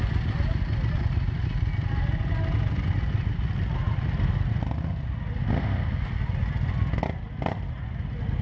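Motorcycle engine running at low speed under a steady low rumble, with people's voices in the background. Two sharp clicks come near the end.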